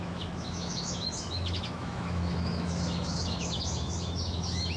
Albany, Carmel ave. - barking dog and birds - Albany, Carmel ave.
my old neighbours would leave their dog to go insane inside his cage for hours, poor animal, apparently things are better now, but I left, I didn't like Albany at all.... most annoying sounds - part 3.